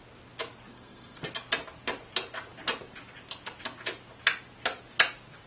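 Wet lip smacks and mouth clicks from someone savouring a sip of tea. They start about half a second in and go on as a quick, irregular run of sharp clicks.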